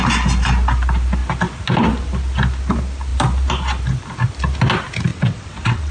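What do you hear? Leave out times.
Hands working a rubber washing-machine door seal onto the rim of the tub: irregular rubbing of rubber on the plastic tub and steel drum, with scattered sharp clicks, and a low rumble at times as the drum and tub are pressed and jostled.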